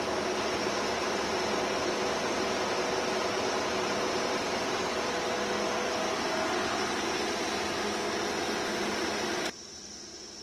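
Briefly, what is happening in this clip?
Bullard Cutmaster 42 vertical turret lathe running with its table turning: a loud, steady mechanical whir with humming tones.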